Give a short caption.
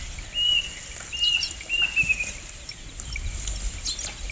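Cow grazing on dry grass: faint scattered crackles and rips as it tears the stalks.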